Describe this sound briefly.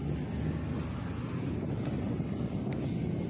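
Steady rumble of a vehicle in motion, with wind on the microphone.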